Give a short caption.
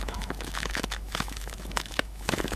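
Small clear plastic zip bag stuffed with white scraps, squeezed and crinkled between the fingers: an irregular stream of soft crackles.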